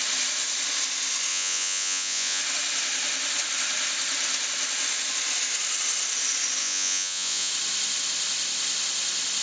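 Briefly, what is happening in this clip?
2x72 belt grinder with a 3-phase AC motor on a VFD, grinding a piece of leaf-spring steel in a spark test: a steady hiss of the abrasive belt on the steel over a low, even hum.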